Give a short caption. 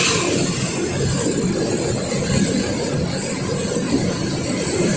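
Truck engine and road noise as a steady low rumble.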